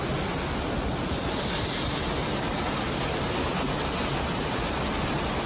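Sea water rushing and foaming along the hull of a moving ship, a steady even rush with some wind.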